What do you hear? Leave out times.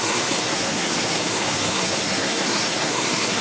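Winkler+Dunnebier 527 GSV.38 envelope folding machine running at speed: a loud, steady, fast mechanical clatter.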